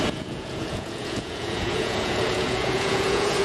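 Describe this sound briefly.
Keikyu 800-series electric train pulling out of the station: its motors whine, rising slowly in pitch as it gathers speed, over the rumble of the wheels.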